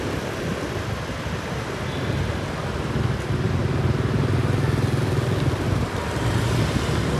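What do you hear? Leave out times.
Street traffic of motorbike and car engines running.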